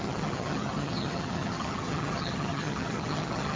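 Vehicle engine idling steadily, with a faint short high chirp repeating about once a second.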